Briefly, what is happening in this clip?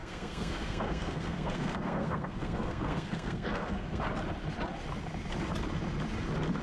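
Wind buffeting the microphone of a mountain bike's handlebar camera while the bike runs fast down a dirt forest trail, its tyres on the dirt and frame clattering with frequent short knocks and rattles over the bumps.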